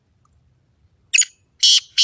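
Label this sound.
francolin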